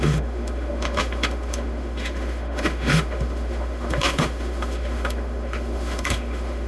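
Scissors cutting packing tape on a cardboard shipping box, with the flaps being pried and pulled open: scattered snips, scrapes and cardboard rustles, and one sharp snap a little past halfway.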